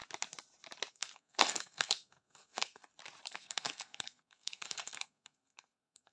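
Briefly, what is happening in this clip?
Foil-lined plastic snack bag of shrimp chips crinkling in long stretches as it is handled and torn open.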